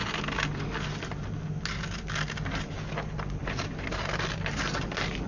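Paper scissors snipping through paper-backed fusible web: a run of short, crisp, irregular cuts with paper crinkling between them.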